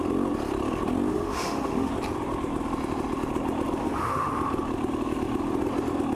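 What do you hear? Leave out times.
KTM 300 XC-W TPI single-cylinder two-stroke dirt bike engine running under way.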